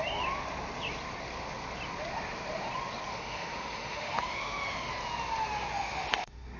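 Emergency vehicle siren wailing in the distance, winding up in several quick rises and then falling slowly in pitch. A sharp click and a brief dropout come near the end.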